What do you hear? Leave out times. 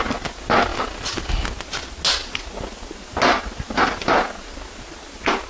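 Irregular light knocks and taps on a stainless steel worktop as bread-roll dough is pressed and shaped by hand and a metal rolling pin is picked up and set down.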